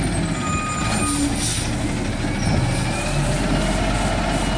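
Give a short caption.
Peterbilt 320 garbage truck with an Amrep Octo automated side loader: its diesel engine runs as it pulls up and stops, with several sharp hisses from the air brakes.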